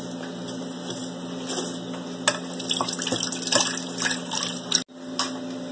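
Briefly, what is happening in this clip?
Milk poured from a glass measuring jug into a nonstick saucepan, splashing irregularly with a few light clinks of glass, over a steady low electrical hum.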